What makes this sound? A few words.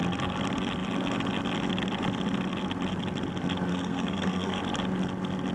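ATV engine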